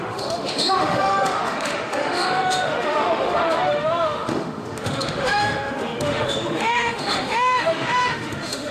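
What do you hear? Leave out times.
Basketball game in an echoing gym: a ball bouncing on the court, shoes squeaking and players and the bench shouting.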